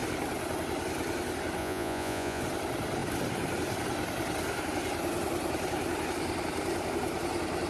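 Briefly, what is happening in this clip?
Engine of a tractor-powered orchard sprayer running steadily while it works, driving the sprayer's pump as the nozzles throw mist.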